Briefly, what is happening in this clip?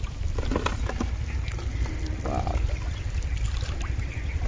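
Pond water splashing, trickling and dripping as a plastic-bottle fish trap with catfish hanging from it is lifted out of the water, over a steady low rumble.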